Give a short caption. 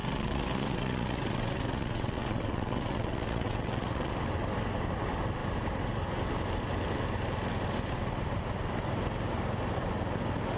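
Small four-stroke kart engines running at a steady idle.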